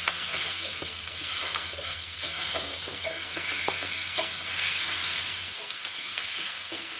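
Sliced onions sizzling in hot oil in a kadai as they are tipped in, then stirred with a spatula that taps and scrapes against the pan in short ticks.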